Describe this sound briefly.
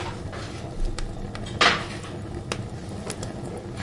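Spoon stirring thick gram-flour batter with chopped vegetables in a bowl: irregular wet scraping strokes against the bowl, over a steady low hum.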